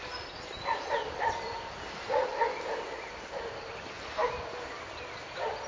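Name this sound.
animal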